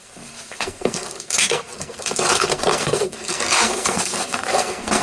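Cardboard shipping carton being opened by hand: top flaps pulled up and the packing inside handled, with rustling scrapes of cardboard and several sharp knocks, the loudest about one and a half seconds in and near four seconds.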